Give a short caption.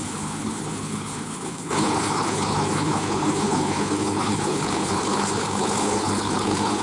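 Mahindra 475 DI tractor's four-cylinder diesel engine running steadily under load as its cage wheels drive it through deep paddy mud.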